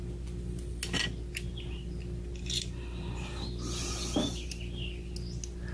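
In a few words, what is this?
screwdriver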